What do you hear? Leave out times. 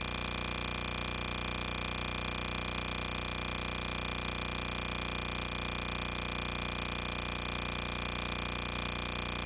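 A loud, steady, unchanging mechanical-sounding drone with a constant high whine over it.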